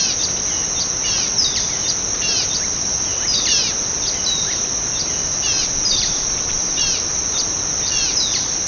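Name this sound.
forest ambience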